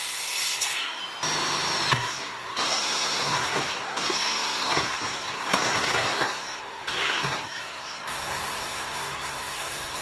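Power tools working steel bar: an angle grinder cutting, then a cordless drill boring holes, in short bursts each with a high whine. Toward the end comes a steady hiss, which fits an aerosol spray can painting the bars.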